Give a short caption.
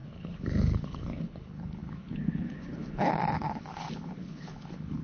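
Grey domestic cat purring steadily close to the microphone.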